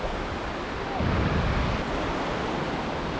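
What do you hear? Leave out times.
Shallow surf washing in over sand, a steady rush of small breaking waves.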